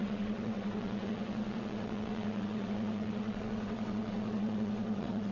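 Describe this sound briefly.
Grain-handling machinery running steadily: an even mechanical rush with a strong, constant low hum that does not change.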